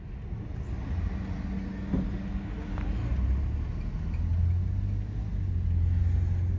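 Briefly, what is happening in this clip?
Car driving, heard from inside the cabin.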